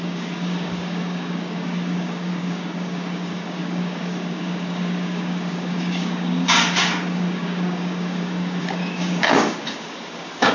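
Air fryer running with a steady fan hum and rushing air. About nine and a half seconds in, a loud clunk as the basket drawer is pulled open and the fan stops, then a second sharp click a second later.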